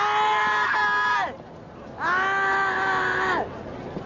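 A person's voice crying out in two long, held screams, each about a second and a half, with the pitch dropping at the end of each.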